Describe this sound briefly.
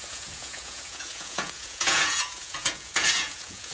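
Scrambled eggs sizzling on a hot flat-top griddle, with a metal spatula scraping and tapping on the griddle plate in bursts as the eggs are chopped and stirred.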